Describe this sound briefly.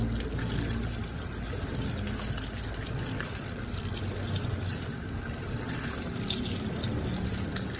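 Water pouring into the tub of a Panasonic NA-FD10X1 top-load washing machine during its first fill.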